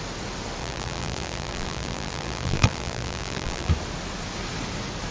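A few small, sharp ticks, seconds apart, over a steady hiss: a hamster shifting inside a clear plastic tube, its claws ticking on the plastic.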